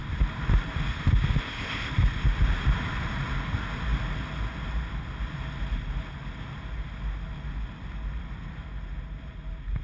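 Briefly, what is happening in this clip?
Wind buffeting the microphone of an action camera moving fast downhill, in loud irregular low gusts and rumbles, over a steady hiss of the rider's edges scraping across packed snow.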